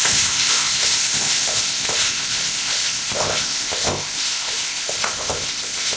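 Chopped vegetables sizzling in oil in a stainless steel kadai while being stirred with a wooden spatula. A steady frying hiss runs under scattered scrapes and light knocks of the spatula against the pan.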